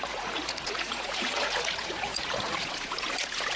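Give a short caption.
Small lake waves lapping and splashing against shoreline rocks, a steady wash broken by many small splashes.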